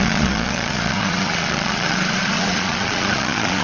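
Ride-on lawn mower's engine running at a steady pitch while the machine drives and mows through long grass.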